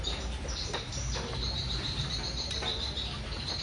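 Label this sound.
chirping animal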